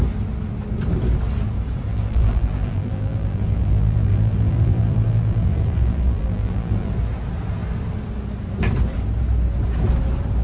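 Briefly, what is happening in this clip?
City bus driving, heard from inside the cabin: a steady low rumble with a faint whine that slowly rises and falls with speed.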